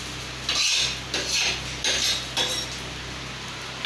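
A metal utensil scraping and clinking against steel kitchenware in about four short strokes, the loudest about a second in.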